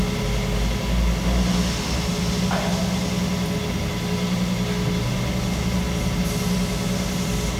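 Electric potter's wheel running with a steady low hum while a large mound of clay is coned up on it between the hands.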